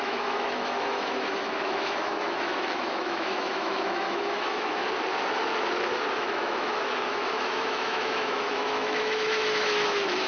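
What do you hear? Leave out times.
A field of pro racing trucks' crate V8 engines running at speed, a steady drone whose pitch wavers as trucks go by.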